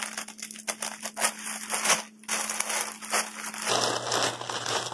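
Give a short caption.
Clear plastic packaging bag crinkling and crackling as a plush toy is pulled out of it.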